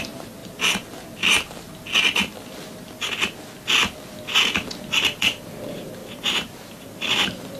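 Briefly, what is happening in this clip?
Craft knife shaving the wood of a Holbein soft white pencil by hand.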